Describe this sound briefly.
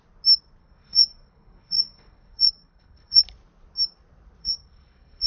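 Female Daurian redstart calling.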